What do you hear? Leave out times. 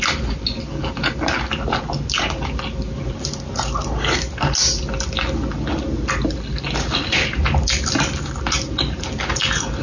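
A person eating chicken wings and fries close to the microphone: quiet chewing and mouth clicks.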